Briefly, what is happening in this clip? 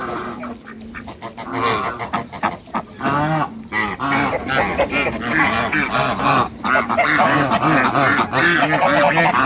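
Domestic ducks and Egyptian geese calling repeatedly in short calls.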